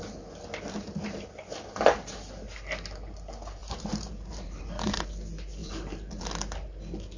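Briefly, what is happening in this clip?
Pet rat gnawing and chewing food, a run of small irregular crunches and crackles with rustling in wood-shaving bedding.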